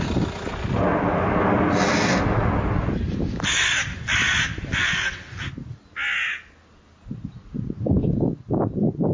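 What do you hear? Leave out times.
A bird calling.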